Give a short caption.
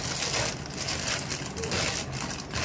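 Knife chopping vegetables on a cutting board.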